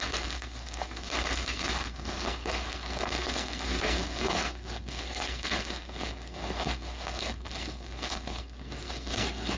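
Packaging being handled and unwrapped by hand: irregular rustles and crackles of paper or plastic, with a sharp crack about four seconds in.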